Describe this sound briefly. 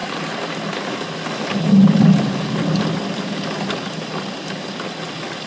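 Heavy rainstorm heard through a closed window pane with the phone held against the glass.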